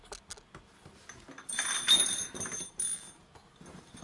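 Glass bottles clinking against each other as they are handled in a cardboard box: a few light clicks, then a loud cluster of ringing clinks through the middle.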